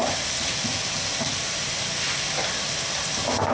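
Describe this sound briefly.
Sliced Thai shallots sizzling steadily in hot oil in a wok, stirred now and then with a wooden spatula.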